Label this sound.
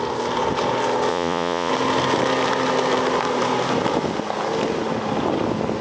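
outboard motor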